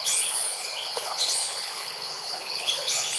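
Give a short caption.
Forest ambience.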